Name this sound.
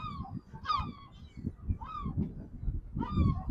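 waterfowl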